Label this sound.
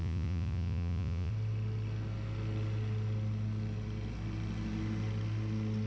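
lawn mower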